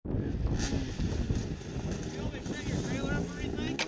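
Wind rumble and handling noise on a helmet-mounted camera microphone, with people talking in the background from about halfway in.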